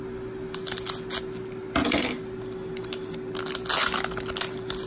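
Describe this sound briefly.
Crinkling of a foil Pokémon booster pack wrapper as it is handled and opened, with short sharp crackles.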